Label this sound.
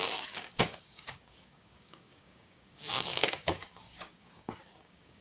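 page turning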